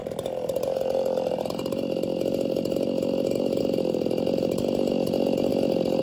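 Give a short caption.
Briscoe-built Echo CS-4910 two-stroke chainsaw running at idle.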